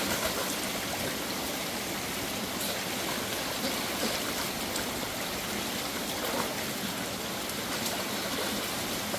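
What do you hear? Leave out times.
Steady rushing of a shallow stream's flowing water.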